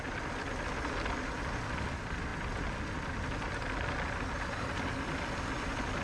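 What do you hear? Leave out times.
Electric mountain bike riding along a dirt fire road: steady wind buffeting on the microphone and knobby tyres rumbling over packed dirt and gravel, with a faint steady whine running underneath.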